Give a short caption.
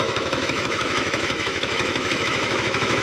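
Coleman CT200U mini bike's 196cc single-cylinder four-stroke engine starting: a few light clicks.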